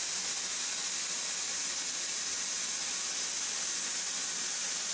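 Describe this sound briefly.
Hypertherm plasma cutter on a CNC table, its arc cutting through 1-inch-thick steel plate: a loud, steady hiss.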